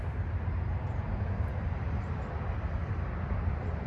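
Steady low background rumble with no clear pitch, uneven in loudness, with a couple of short clicks right at the start.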